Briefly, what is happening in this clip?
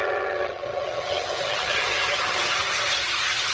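Steam locomotive No. 488, a narrow-gauge K-36 2-8-2, running light.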